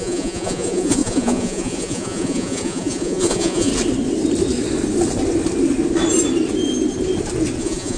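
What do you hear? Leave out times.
Racing pigeons cooing continuously in a low register.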